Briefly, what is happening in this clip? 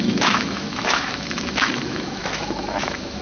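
Footsteps of someone walking along a garden path.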